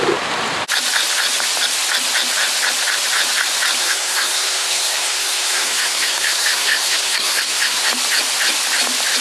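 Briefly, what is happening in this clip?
A two-handled fleshing tool scraping a wet, egg-tanned deer hide on a fleshing beam to break up and work off the leftover dermis. The strokes come in quick, repeated runs, easing off a couple of times along the way.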